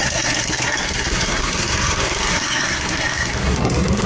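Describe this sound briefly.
Honda Acty mini truck's small three-cylinder engine idling steadily.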